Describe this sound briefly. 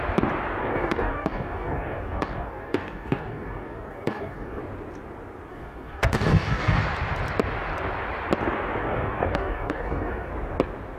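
Aerial firework shells bursting.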